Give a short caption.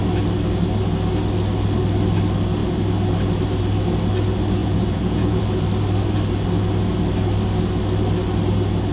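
A steady low hum that does not change.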